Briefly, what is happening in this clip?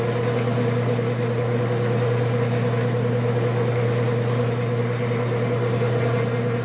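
Clausing metal lathe running steadily in back gear at slow speed, a constant machine roar with a low hum and a higher tone over it, while the carriage feeds a single-point tool along the work on a thread-cutting pass.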